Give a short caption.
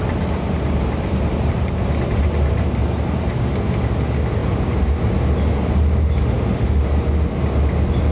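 2013 Gillig Low Floor 35-foot transit bus driving along, heard from inside the passenger cabin: a steady low engine and drivetrain drone with road noise.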